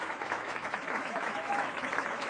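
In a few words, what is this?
applause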